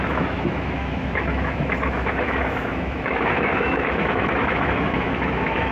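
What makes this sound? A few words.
fireworks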